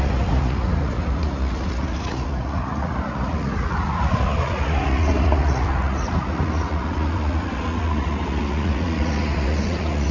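Town street traffic: cars driving past on the road, with a low engine hum that drops away near the end.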